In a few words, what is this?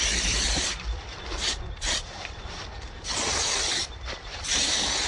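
spray can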